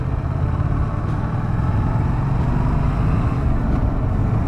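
Yamaha MT-07's parallel-twin engine running steadily on the move, with steady wind rush on the microphone.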